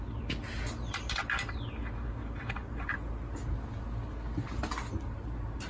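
Scattered light clicks and metallic clinks of hand tools and sockets being handled, over a low steady hum.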